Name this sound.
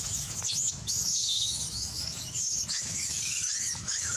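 macaque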